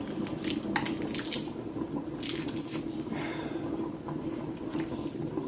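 Hands breaking apart dry smoked fish and picking out the bones: scattered short crackles and rustles over a steady low hum.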